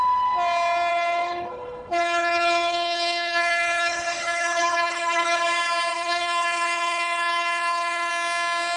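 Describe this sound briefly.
Indian Railways WAP-7 and WAP-5 electric locomotives sounding their air horns: a few short blasts.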